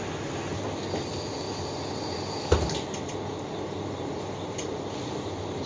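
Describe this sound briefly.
Inside a 2008 Mercedes-Benz O530G Citaro articulated bus.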